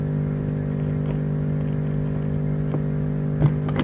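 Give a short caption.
A steady machine hum with several fixed pitches, unchanged throughout.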